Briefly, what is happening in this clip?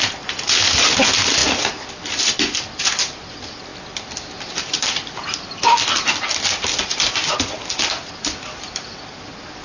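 Dog scratching and pawing at a whole watermelon with its claws.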